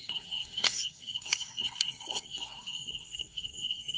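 An insect chirping in a high, rapid, even pulse, with a few faint taps.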